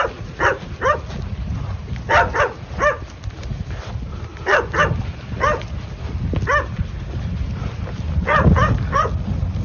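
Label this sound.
dog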